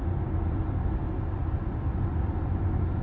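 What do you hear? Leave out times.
Steady road noise inside a Tesla's cabin at about 60 mph on a highway: a constant low tyre rumble with wind noise, and no engine sound from the electric drive.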